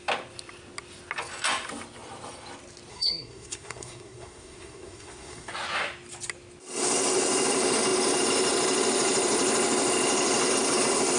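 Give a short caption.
Wood lathe running with a steady hum and a few handling clicks.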